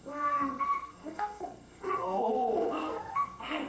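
A toddler's wordless cooing vocal sounds in several short stretches, the pitch sliding up and down.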